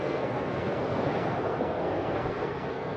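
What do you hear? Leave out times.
Twin turbofan engines of a US Navy P-8 Poseidon (CFM56) landing.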